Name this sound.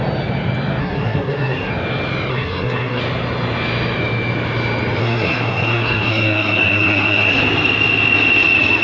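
jet aircraft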